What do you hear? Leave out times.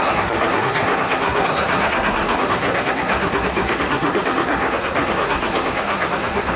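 GWR Modified Hall 4-6-0 No. 6989 'Wightwick Hall' steam locomotive working a train away, its two-cylinder exhaust beating rapidly and regularly and fading steadily into the distance.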